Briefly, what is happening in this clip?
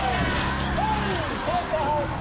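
Portable fire pump engine running steadily.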